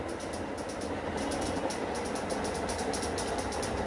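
A steady low mechanical hum in the background, even throughout.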